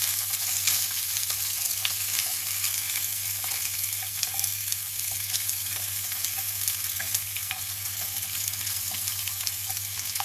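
Cauliflower and bell pepper pieces frying in hot oil: a steady sizzle with scattered light clicks, over a low steady hum.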